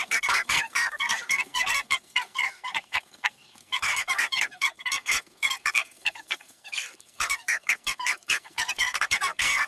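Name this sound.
jackdaw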